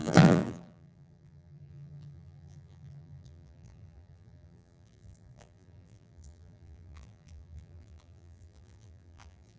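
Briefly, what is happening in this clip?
Dr Pepper soda fizzing faintly as it is poured into a glass baking dish.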